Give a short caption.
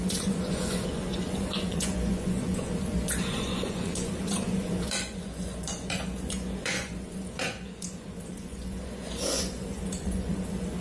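Metal fork and spoon clinking and scraping against a ceramic plate as noodles are gathered.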